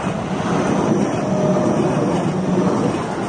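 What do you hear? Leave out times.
Electric commuter train passing close by at a level crossing.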